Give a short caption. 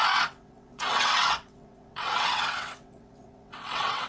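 Pet parrots squabbling over food.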